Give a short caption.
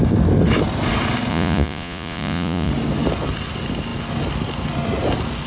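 Stick-welding arc crackling and hissing as a 6010 rod run hot, at about 230 amps, melts and blows out an old weld to cut a trailer jack free. The arc has a couple of short breaks, and an engine runs steadily underneath.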